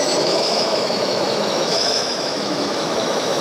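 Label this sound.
RC model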